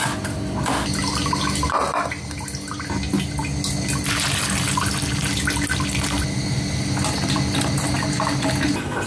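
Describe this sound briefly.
Cleaver chopping spring onions on a wooden cutting board.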